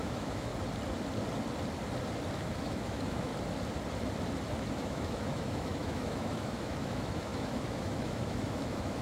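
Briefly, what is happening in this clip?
Fast mountain river rushing over rocks and rapids: a loud, steady wash of white water.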